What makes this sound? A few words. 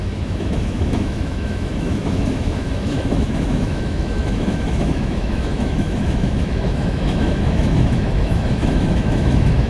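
freight train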